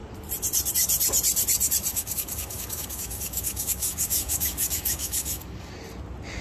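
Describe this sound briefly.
A small stiff-bristled brush scrubs back and forth along the teeth of a rusty steel file, clearing rust loosened by a vinegar soak.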